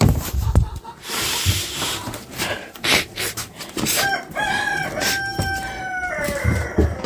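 A rooster crows once, starting about four seconds in: a long pitched call, held and then falling away at the end. Before it, there are knocks and rustling.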